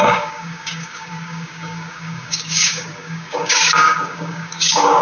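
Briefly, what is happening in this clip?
Steel putty knives scraping and clinking against each other as grey wood putty is worked off one blade onto the other.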